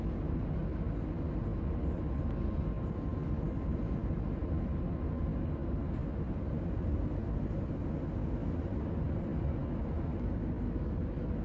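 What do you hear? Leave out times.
Older Cologne Stadtbahn railcar running, heard from inside the passenger compartment: a steady, loud rumble of wheels on rails and running gear, with a faint whine that comes and goes.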